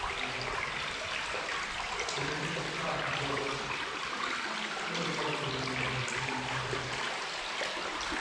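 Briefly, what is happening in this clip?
Water trickling and washing steadily over rock.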